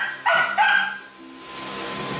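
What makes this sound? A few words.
dog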